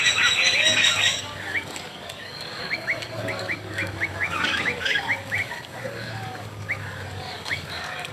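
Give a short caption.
Birds chirping: many short, quick chirps throughout.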